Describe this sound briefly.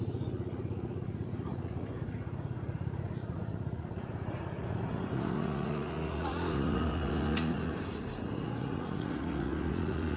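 A motor vehicle engine running steadily.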